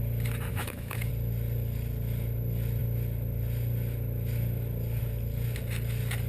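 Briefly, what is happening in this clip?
SeaDoo GTX 260 iS Limited personal watercraft's supercharged three-cylinder Rotax engine running steadily with a deep, even hum.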